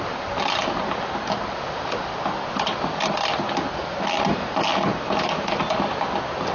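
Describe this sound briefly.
Irregular small metallic clicks and ticks from hand work on a car wing mirror's adjustment fitting with a small socket wrench, coming in short clusters.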